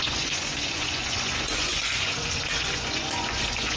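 Marinated chicken pieces going into a kadhai of hot oil with curry leaves and spices, sizzling steadily, with several sharp clicks scattered through it.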